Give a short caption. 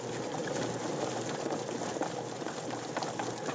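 Homemade Wizbang-style chicken plucker running, its 3/4-horsepower motor spinning the rubber-fingered plate while a chicken tumbles against the fingers: a steady hum under a dense, rapid clatter.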